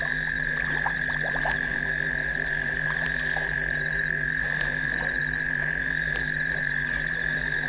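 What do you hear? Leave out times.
Frog chorus: a steady high-pitched trilling.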